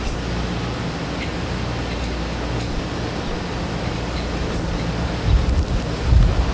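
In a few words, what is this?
wind noise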